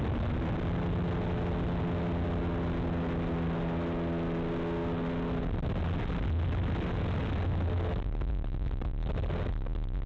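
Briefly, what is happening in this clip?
A 3W two-stroke gasoline engine runs in flight on a large-scale RC aerobatic plane, heard through heavy wind rush on the onboard microphone. Its pitch steps up and down a few times with the throttle.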